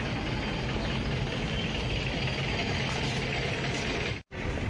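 Street ambience with a steady low hum of an idling vehicle engine. It cuts out abruptly to silence for a moment about four and a half seconds in.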